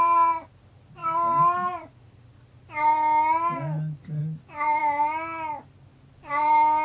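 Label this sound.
cat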